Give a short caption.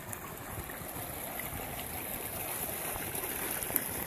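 Small shallow stream running over leaves and mud.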